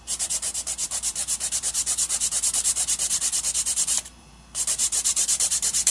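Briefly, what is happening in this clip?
A hand nail file rasping over acrylic nails, shaping them.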